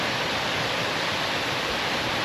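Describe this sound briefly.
Steady rushing of a waterfall, the Cascata do Arado, an even hiss of falling water.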